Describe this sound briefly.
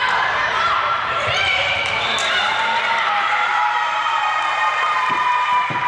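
A volleyball rally on a hardwood gym floor: the ball is struck several times.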